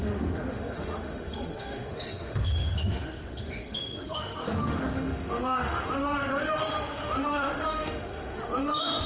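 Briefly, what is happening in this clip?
Basketball bouncing on a hardwood gym floor during play, mixed with voices of players and spectators, in the reverberant space of a large gym.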